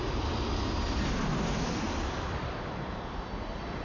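Jet airliner flying low overhead, its engines making a loud, continuous roar that peaks about a second or two in and then eases slightly.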